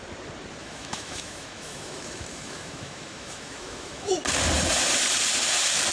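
A person jumping off a rope swing into a deep river pool: about four and a half seconds in, a sharp slap as the body hits the water, followed by about a second and a half of splashing spray that fades.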